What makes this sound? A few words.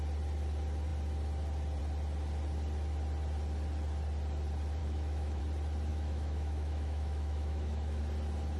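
aircraft engine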